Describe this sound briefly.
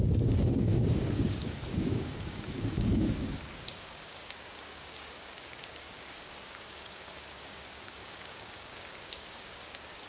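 Steady rain with scattered drop ticks.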